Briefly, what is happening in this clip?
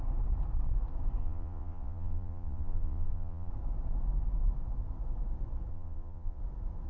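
Steady road and engine noise of a car driving on a highway, heard inside the cabin, strongest at the low end.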